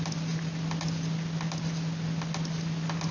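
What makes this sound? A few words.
clicks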